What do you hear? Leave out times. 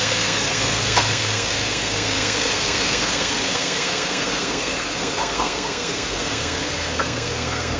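Hot oil and fried saltfish base in a large pot sizzling as handfuls of chopped callaloo leaves are dropped in. A steady hiss that slowly fades.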